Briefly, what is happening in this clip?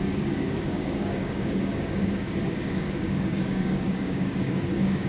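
A 120 kg drum coffee roaster running, with a steady hum from its motors and fans.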